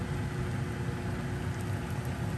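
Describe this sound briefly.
Steady mechanical hum with a faint steady tone, like a kitchen fan running. Over it come a handful of short clinks of a metal ladle against a steel pot and a bowl as noodle soup is served out.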